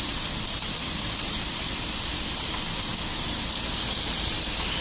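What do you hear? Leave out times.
Heavy downpour: a steady rain hiss with dense crackling patter of drops.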